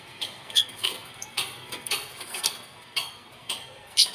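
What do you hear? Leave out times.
A flock of Fischer's lovebirds chirping.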